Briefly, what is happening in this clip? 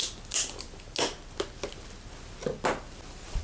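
Scissors snipping through sellotape on a plastic toy package, with the plastic crinkling as it is handled.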